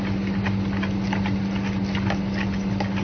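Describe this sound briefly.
Metal spoon stirring a thick flour dough in a bowl, with irregular clicks and taps of the spoon against the bowl, over a steady low hum.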